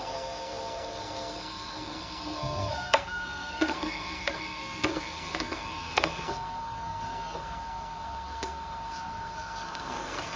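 RC tipping trailer's small electric motor and mechanism whirring as it raises the bed, with scattered clicks and knocks, one sharper knock about three seconds in.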